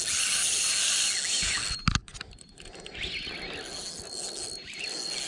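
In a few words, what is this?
fishing reel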